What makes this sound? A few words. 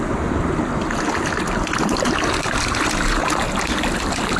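creek water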